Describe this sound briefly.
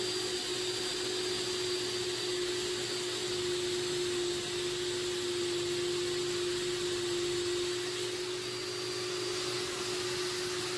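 Motor of a Cuisinart Smart Power Duet (BFP-703BC) food processor running steadily with a constant hum, its shredding disc grating zucchini pushed down the feed tube.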